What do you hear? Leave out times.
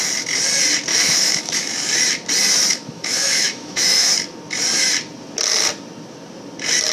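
Small 12 g hobby servos driving the pan/tilt camera plate of a carbon-fibre FPV pod.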